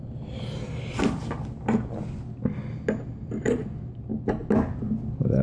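Metal top cap of a Dark Horse rebuildable dripping atomizer being handled and fitted onto the deck: a few light, separate metal clicks, the sharpest about a second in and again near the end.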